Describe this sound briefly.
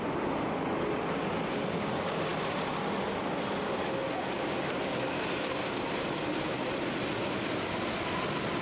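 Wagons of a BVZ metre-gauge freight train rolling past at close range.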